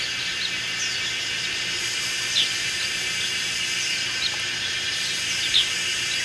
種瓜路, 桃米里 Nantou County - Cicada and Bird sounds
Cicada sounds, Bird sounds
Zoom H2n Spatial audio
6 June 2016, 17:37